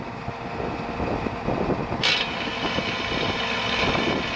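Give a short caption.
Case IH 4894 four-wheel-drive tractor's diesel engine running at idle, heard close up from the rear of the tractor.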